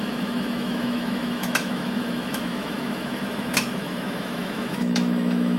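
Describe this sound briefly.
Low steady buzz from the speaker of a 1983 RCA ColorTrak TV fed by a test-pattern generator.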